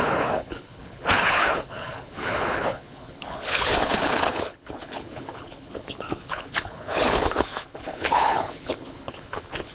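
Ramen noodles slurped up from a bowl in several long, noisy slurps, then chewed with small wet clicks near the end.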